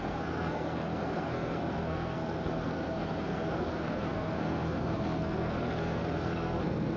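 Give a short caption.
KTM 390 Adventure's single-cylinder engine running steadily at riding speed on a gravel track, with wind and tyre noise over the bike-mounted microphone.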